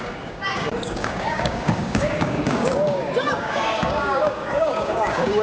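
A basketball bouncing on a hardwood gym floor during live play, with players' and spectators' voices throughout.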